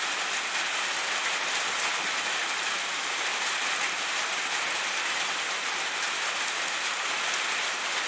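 Steady rain falling, an even hiss of drops with no breaks.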